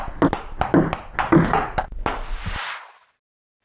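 A quick, uneven run of about ten sharp clicks over two seconds, ending in a short whoosh that fades out.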